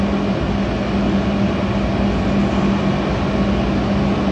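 Steady room noise: an even hiss with a low, steady hum underneath.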